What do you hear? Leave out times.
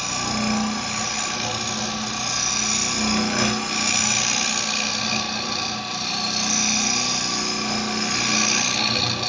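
Wood lathe spinning a wet-wood blank at about 1800 RPM while a 12 mm square carbide cutter scrapes into its face in rough turning. A steady motor hum sits under a rasping cutting noise that swells and eases as the tool is pushed in and drawn back.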